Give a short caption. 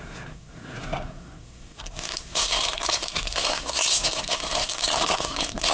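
Trading-card pack wrapper being torn open and crinkled while the cards are pulled out.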